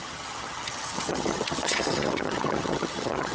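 A car's rear door shut with a single thump about a second in, then footsteps and rustling handling noise on pavement, with some wind on the microphone. Before the thump it is near quiet.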